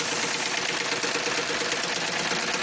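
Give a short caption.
High-speed brush tufting machine running, its tufting head setting bristle tufts into brush handles with a steady, rapid mechanical clatter.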